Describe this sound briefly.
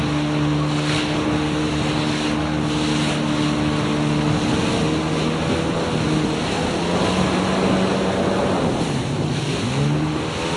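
Jet ski engine running under way.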